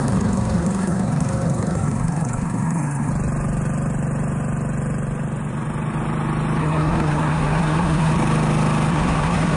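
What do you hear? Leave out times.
Walk-behind tractor's small petrol engine running steadily under load as it tills furrows in soil.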